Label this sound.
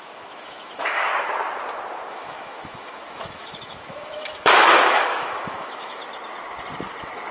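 rifle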